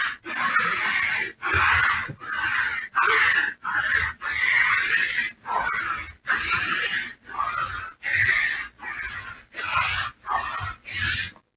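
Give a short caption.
Hands working shrink-wrapped cardboard hobby boxes, making a run of dry scraping, rustling strokes.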